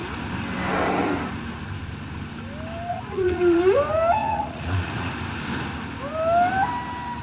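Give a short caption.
Humpback whale calls over a steady water hiss.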